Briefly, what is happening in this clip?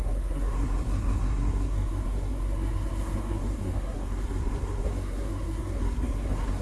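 Honda CBR600 sport bike's inline-four engine running steadily at low revs while creeping along in slow traffic.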